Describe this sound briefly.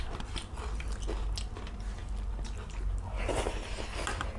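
Close-miked mukbang eating sounds: two people chewing and crunching with repeated sharp mouth clicks as they eat rice, chicken curry and side dishes by hand.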